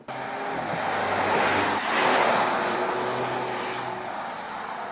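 Porsche Panamera driving by: engine note over tyre and road noise. It starts abruptly, is loudest about two seconds in, then fades slowly as the car moves away.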